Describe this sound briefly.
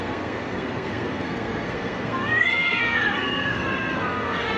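Two cats in a face-off yowling at each other.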